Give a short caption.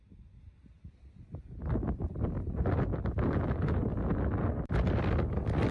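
Wind buffeting the phone's microphone in gusts.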